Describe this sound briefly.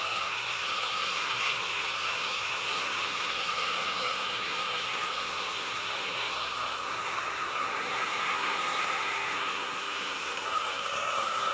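Tractor's diesel engine running hard under the load of a trolley piled high with sugarcane, black smoke pouring from the exhaust.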